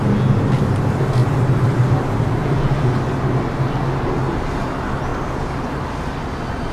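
City traffic noise: a steady low engine drone from a vehicle that fades out a little past halfway, over a constant wash of distant road traffic.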